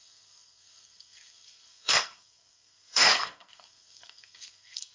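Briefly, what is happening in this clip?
Hammer striking a hand impact driver set on a seized, rusted screw in a hammer drill's housing, to break it loose.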